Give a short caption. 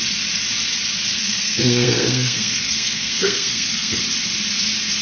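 Bathroom sink tap running steadily, a continuous hiss of water.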